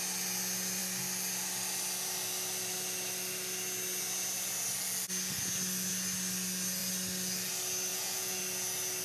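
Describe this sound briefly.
Small corded electric mini polisher with an orange foam pad running against a plastic headlight lens.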